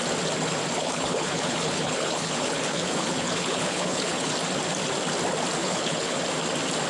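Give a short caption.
Steady rush of a stream flowing over rocks.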